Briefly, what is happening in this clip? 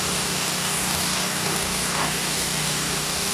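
Ferrex petrol pressure washer running steadily, its small engine humming under the hiss of the high-pressure water jet striking wet concrete pavers.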